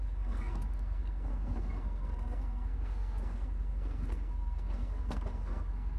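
A 1960 Ford Thunderbird's 352 V8 idling with a steady low rumble, while an electric power window motor whines steadily for a few seconds from about half a second in. The rear window is slow and sticking and needs a push to go down.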